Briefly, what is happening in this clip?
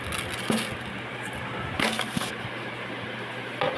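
A few sharp knocks and clinks from a stainless steel mixer-grinder jar being handled, two of them ringing briefly, over a steady low hum.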